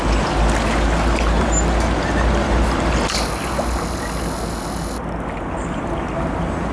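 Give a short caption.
Steady outdoor ambience: a low wind rumble with a wash of water noise.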